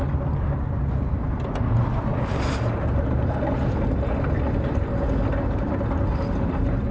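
Gasoline being poured from a red plastic gas can with a spill-proof nozzle into a car's fuel filler, over a steady low rumble; there is a brief hiss about two and a half seconds in.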